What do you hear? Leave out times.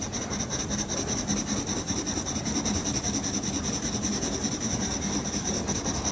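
Colored pencil scratching faintly on paper in quick, even back-and-forth shading strokes.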